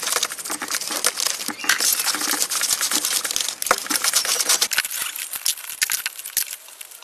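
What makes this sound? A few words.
spray gun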